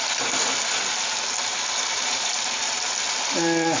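Diced Granny Smith apples and sugar sizzling steadily as they cook in a stainless saucepan over a gas flame. Near the end a man's voice makes a brief sound of about half a second.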